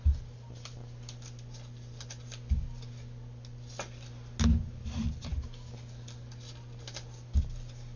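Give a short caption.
Trading cards and pack wrappers handled and flipped through on a desk: faint rustling and soft thumps.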